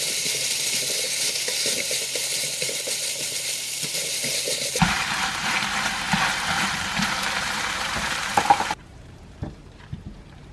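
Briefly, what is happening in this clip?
Food sizzling in a hot frying pan as glass noodles, bok choy and shrimp are stir-fried in sauce, stirred with chopsticks.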